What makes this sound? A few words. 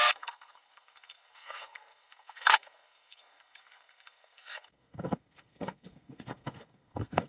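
table saw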